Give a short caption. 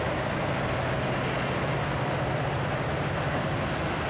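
Freight cars, tank cars and hoppers, rolling past: a steady, loud rumble and rush of steel wheels on the rails, with a low hum underneath.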